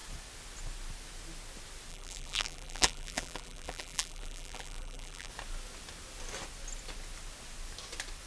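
Sparse, irregular small clicks and crinkles from the handling of a plastic cat treat tube and the metal tags on a cat's collar, with one sharper click about two and a half seconds in.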